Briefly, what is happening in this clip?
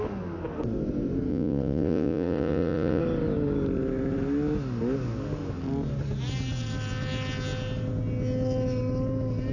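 Arctic Cat Alpha One snowmobile's two-stroke engine running at high revs under load in deep snow. Its pitch holds steady for long stretches and wavers and dips several times as the throttle is worked.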